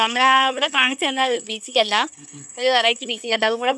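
A child's voice making long, wavering sounds, with short breaks, over a steady high-pitched chirring of crickets.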